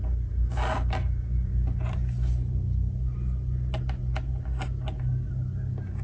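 Small hard plastic toy pieces handled on a wooden tabletop: a brief scrape about half a second in, then a run of light clicks and taps as a plastic figure is fitted onto a toy seesaw. A steady low hum runs underneath.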